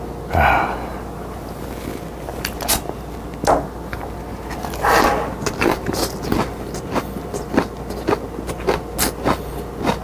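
Close-up chewing of a mouthful wrapped in raw onion: a few sharp crisp crunches, then a run of softer crunching chews about twice a second.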